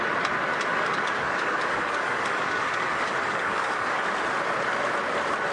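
O-gauge model freight train running past on the layout, its wheels clicking irregularly over the rail joints.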